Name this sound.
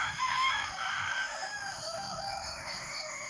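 rooster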